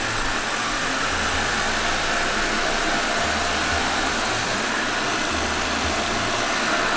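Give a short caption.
Robot vacuum cleaner running: a steady whir of its suction motor and brushes, with a faint higher whine.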